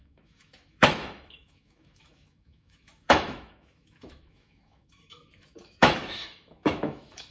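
Plastic water bottle partly filled with water, flipped and landing on a table: about six sharp thuds, each dying away quickly, two of them in quick succession about six and a half seconds in.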